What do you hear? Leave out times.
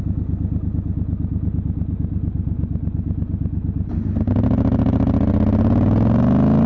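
Triumph Scrambler 1200 XC's 1200 cc parallel-twin engine, heard from the rider's seat, pulling up through the gears: its pitch rises in repeated sweeps, each cut short by a gear change.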